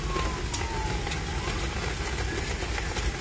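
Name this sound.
ambient noise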